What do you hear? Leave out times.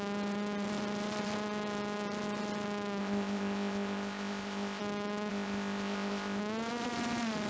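DJI F330 quadcopter's brushless motors and propellers whining steadily, heard close up from the onboard camera.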